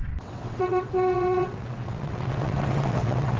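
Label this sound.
car horn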